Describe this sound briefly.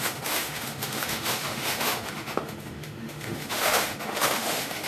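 Paper fast-food wrappers and a paper fries bag rustling and crinkling as they are handled and opened, in a run of short rustles.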